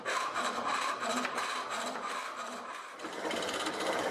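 Turning tool cutting a spinning wood blank on a foot-powered lathe, with a rhythmic pulse of about four a second. About three seconds in, the sound changes to a denser, steadier cutting sound.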